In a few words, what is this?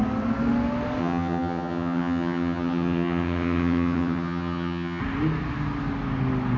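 car engine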